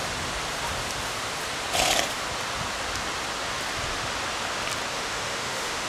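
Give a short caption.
Steady outdoor hiss of wind and rustling leaves.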